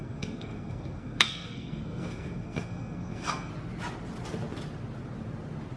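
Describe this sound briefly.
Seat-strap clips and inflatable vinyl seats of an Intex Explorer K2 kayak being handled and fastened.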